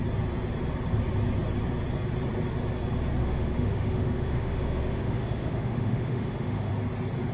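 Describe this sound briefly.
Thyssen elevator car travelling upward, heard from inside the cab: a steady low rumble and hum of the ride.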